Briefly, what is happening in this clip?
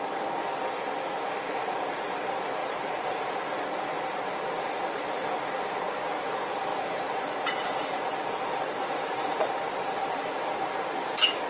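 Charcoal forge fire under a forced-air blower, running with a steady even roar.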